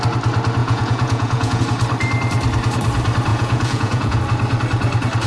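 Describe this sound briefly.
Motorcycle engine of a tricycle running with a steady, rapid pulse.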